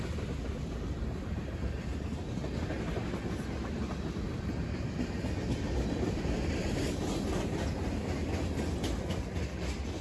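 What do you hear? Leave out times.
Freight cars of a passing mixed freight train rolling by close up.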